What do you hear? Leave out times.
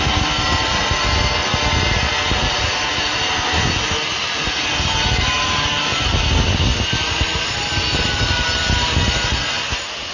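Angle grinder with a cutting disc cutting through a ceramic wall tile: a steady high whine with gritty grinding noise as it works along the marked line.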